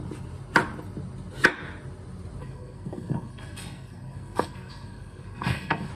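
Kitchen knife chopping pumpkin on a cutting board: a series of irregular knocks, the loudest two about a half and one and a half seconds in, with a quicker cluster near the end.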